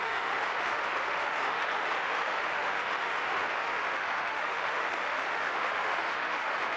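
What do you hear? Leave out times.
Audience applauding, a steady, sustained ovation that neither builds nor fades.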